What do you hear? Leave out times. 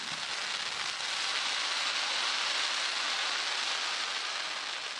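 Fireworks display.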